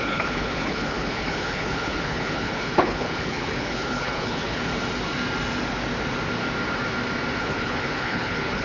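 Steady din of woodworking machinery running, such as wide belt sanders, with a faint steady high whine over it. One sharp knock about three seconds in.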